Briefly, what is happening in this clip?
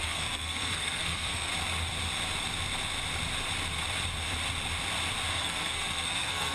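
A car at speed on a racetrack, heard from an onboard camera: a steady low engine drone under a constant rush of wind noise over the microphone, with no clear revs or gear changes.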